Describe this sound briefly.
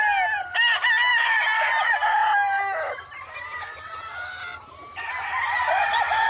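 Several gamecocks crowing one after another and over one another, with clucking between the crows.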